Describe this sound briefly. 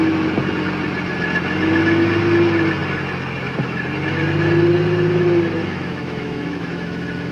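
Allis-Chalmers forklift's engine running under load as it lifts and turns a car around, its note rising and falling again and again.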